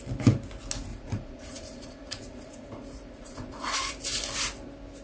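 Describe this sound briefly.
Origami paper being handled, folded and creased by hand: faint scattered rustles, crinkles and short taps.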